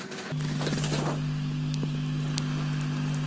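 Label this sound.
amp hum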